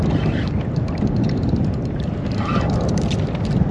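Wind buffeting the microphone and water lapping against a fishing kayak's hull, with faint scattered clicks as the reel is cranked in.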